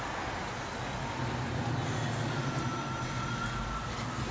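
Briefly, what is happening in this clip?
Street traffic.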